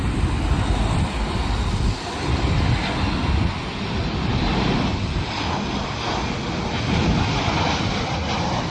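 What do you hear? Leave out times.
Jeju Air Boeing 737-800's twin CFM56 jet engines on final approach, the airliner passing low overhead with its gear down.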